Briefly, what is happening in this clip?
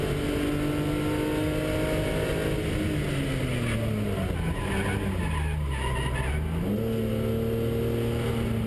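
BMW engine heard from inside the cabin under hard acceleration.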